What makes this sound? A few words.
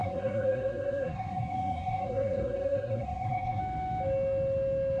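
level crossing alarm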